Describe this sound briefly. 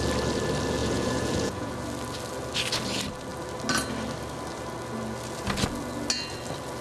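Beignet dough deep-frying in hot oil: a steady sizzle over a low hum.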